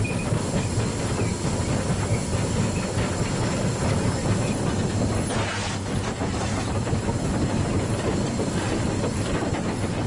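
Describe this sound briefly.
W-class steam locomotive running, heard from its footplate.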